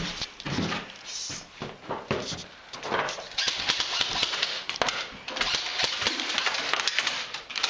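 Rustling and scuffing of a person moving about on wooden boards, with irregular sharp clicks and knocks throughout and a heavier run of rustling from about three seconds in.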